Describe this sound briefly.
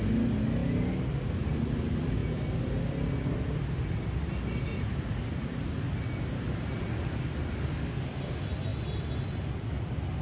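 Steady city street traffic, a continuous rumble of passing engines.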